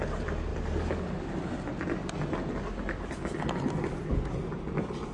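Outdoor street noise: a steady low rumble, with scattered clicks and scuffs from footsteps on wet pavement.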